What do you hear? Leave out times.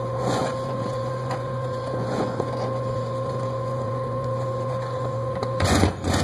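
Industrial sewing machine stitching heavy vinyl. A steady motor hum runs under short, loud bursts of clattering stitching.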